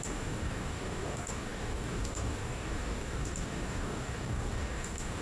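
Computer mouse button clicks, each heard as a quick press-and-release pair, about five spaced a second or so apart, each click placing another vertex of a line being drawn.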